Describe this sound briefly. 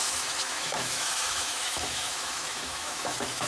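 Potatoes and spinach in a tomato sauce sizzling in a pan while being stirred, with a few sharp knocks of the stirring utensil against the pan.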